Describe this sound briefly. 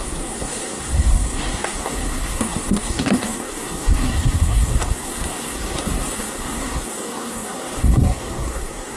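Honeybee colony buzzing over an open hive's frames, with a few sharp clicks of the hive tool against the frames and occasional low thumps.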